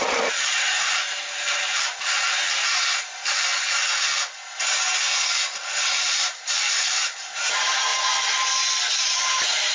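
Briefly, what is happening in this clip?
Wood lathe spinning a wooden blank while a turning chisel cuts it, throwing shavings.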